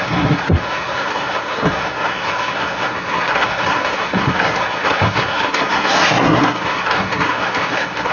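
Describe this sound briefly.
Steady rain falling on an outdoor cover.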